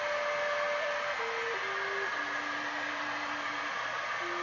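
Handheld Total electric paint spray gun running steadily, its motor blowing as it sprays paint. A thin tune of held notes stepping between pitches sounds over it.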